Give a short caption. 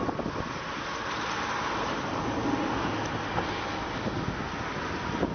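Street traffic on a wet road.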